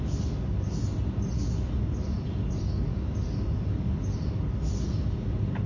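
Steady low hum of a honeybee swarm clustered in the open, with a bird chirping over it in short, high, slightly falling chirps, about two a second.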